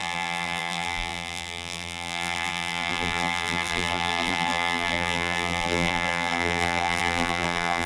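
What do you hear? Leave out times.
Underwater sound through a camera housing during a scuba dive.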